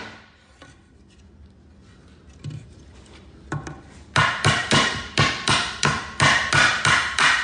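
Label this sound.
hammer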